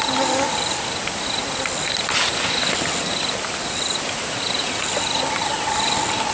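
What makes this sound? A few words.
insect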